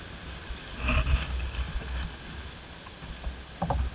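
Water lapping against a kayak's hull, with wind buffeting the microphone in a low rumble. Two louder thumps, about a second in and near the end.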